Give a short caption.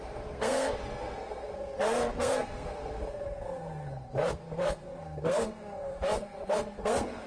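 Volkswagen Golf R32 Mk5's 3.2-litre VR6 revved in short blips from idle through a custom exhaust of KWE headers, test pipes in place of the catalytic converters and a middle muffler.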